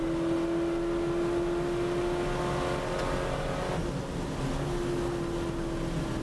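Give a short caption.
V8 race car engine heard from inside the cockpit, pulling hard, its pitch climbing steadily through the gears.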